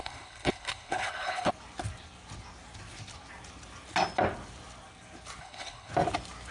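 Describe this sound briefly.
Knife and beef knocking on a wooden cutting board while steaks are trimmed.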